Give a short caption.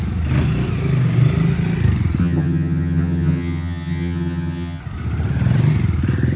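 Motorcycle engine revving unevenly as the bike is ridden on its back wheel, the throttle opening and closing so the revs swell and fall.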